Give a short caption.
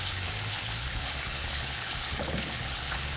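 Spring rolls shallow-frying in hot oil in a saucepan: a steady sizzle with scattered small crackles.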